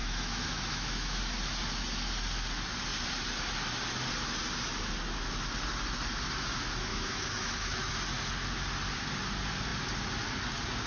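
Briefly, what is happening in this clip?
Steady hiss of city traffic on a wet, slushy street: car tyres and engines.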